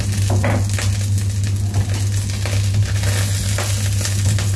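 Minced garlic sizzling in vegetable oil in a nonstick wok, stirred with a silicone spatula, with scattered light scrapes and crackles over the steady hiss of the frying.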